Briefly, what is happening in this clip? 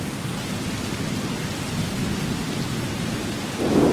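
Steady rain falling in a thunderstorm.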